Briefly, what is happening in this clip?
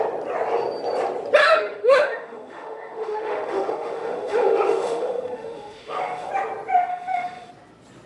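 Dogs barking over one another in shelter kennels, a continuous din with a few short lulls.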